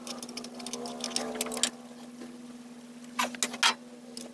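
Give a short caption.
Hand tools working on a bare diesel cylinder head: scattered metal clicks and clinks.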